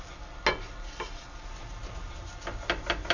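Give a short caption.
Za'atar-topped flatbread dough set down on a hot stovetop griddle and pressed flat by hand.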